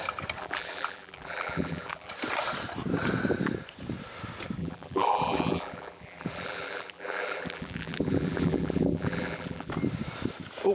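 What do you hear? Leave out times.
Indistinct, low talk between people, with scattered clicks and rustles of gear being handled.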